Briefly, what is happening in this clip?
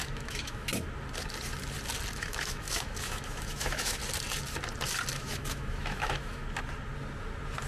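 Plastic mailer bag crinkling and crackling as it is torn open by hand and slit with a utility knife, with irregular scrapes and rustles throughout. A steady low hum runs underneath.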